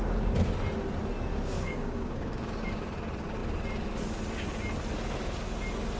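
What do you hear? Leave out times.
Bus engine and its cooling fan running as the bus drives along, a steady whooshing drone heard from inside the saloon.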